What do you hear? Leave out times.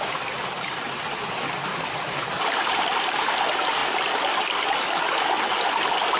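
Stream water running and trickling, with scattered splashes and knocks.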